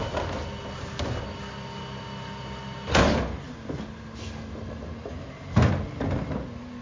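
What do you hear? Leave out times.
Freightliner garbage truck's engine idling steadily behind a series of knocks and bangs from a plastic garbage cart being emptied into the rear-loader hopper and wheeled back.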